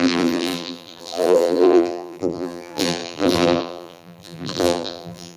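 A closet door pushed shut by hand, with rustling, scuffs and several sharp knocks, the loudest about three seconds in, then a few steps on a hardwood floor.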